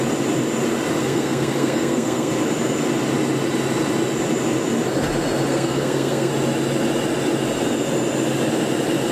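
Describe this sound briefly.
Steady in-flight engine and airflow noise heard from inside a military trainer aircraft's cockpit, a continuous drone with a faint high whine that wavers slightly in pitch.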